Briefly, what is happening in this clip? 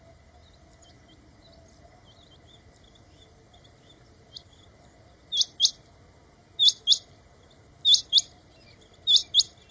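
Male rain quail calling.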